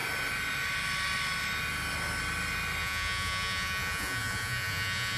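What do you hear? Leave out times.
DeWalt cordless rotary polisher with a wool cutting pad spinning up to speed.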